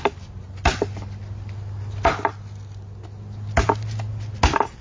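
A heavy knife chopping through mutton snapper on a wooden cutting board: five sharp chops at uneven intervals, roughly one a second, with a few lighter knocks between them.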